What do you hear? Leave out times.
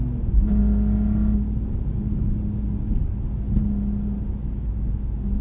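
Exhaust of a BMW E46 330xi's straight-six, with a muffler delete and aftermarket headers, heard from inside the cabin while driving.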